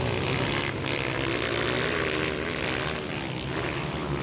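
Motocross motorcycle engines running hard on a dirt track, the engine note rising and falling as the riders work the throttle.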